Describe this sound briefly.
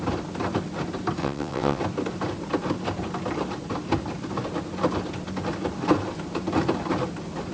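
LG TurboWash front-loading washing machine's drum turning during the fill stage, wet cotton laundry tumbling and sloshing through the water with a dense patter of splashes and small knocks over a steady low hum.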